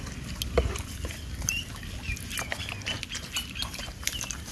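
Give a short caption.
A dog eating chicken-and-rice soup from a bowl.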